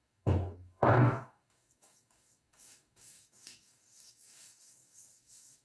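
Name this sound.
spreading stripper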